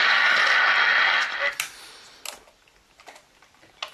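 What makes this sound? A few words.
CB radio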